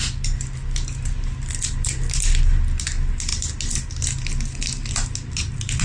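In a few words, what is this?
foil wrapper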